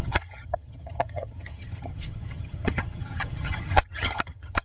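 Scattered short knocks and clicks of hand food preparation, garlic and onion being worked into a masala, over a low rumble. The sound drops off abruptly shortly after the start and again near the end.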